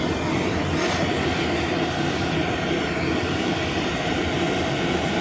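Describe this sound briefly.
Vacuum cleaner motor running steadily with a loud whine, sucking dust out of a PC case fan.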